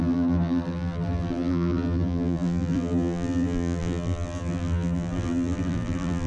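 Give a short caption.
Dual-sport dirt bike's engine running, heard from on the bike, its pitch rising and falling as the throttle is opened and eased on the trail.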